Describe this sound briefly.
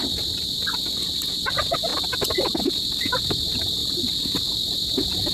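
Steady high-pitched insect chirring, with scattered faint clicks and brief animal calls.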